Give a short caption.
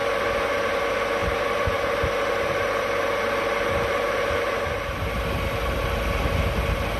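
Metal lathe running while a carbide insert turns a steel shaft, a steady machine hum made of several constant tones.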